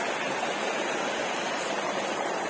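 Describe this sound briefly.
Small woodland brook running over stones.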